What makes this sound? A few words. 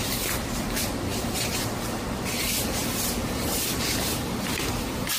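handling noise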